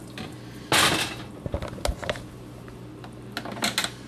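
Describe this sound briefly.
Keurig B140 coffee maker brewing, a steady stream of hot coffee running into a cup.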